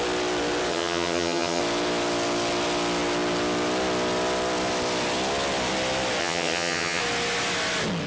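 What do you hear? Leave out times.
Supercharged V8 of a pulling tractor running at low revs.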